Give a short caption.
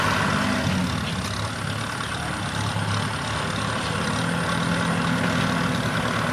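Kubota M6040SU tractor's diesel engine running steadily under load as it pulls a disc plough through dry paddy soil.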